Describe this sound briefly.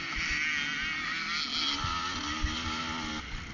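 Off-road dirt bike engine racing through the trail, its pitch rising and falling constantly as the throttle is opened and rolled off and the gears change, over rushing wind and terrain noise.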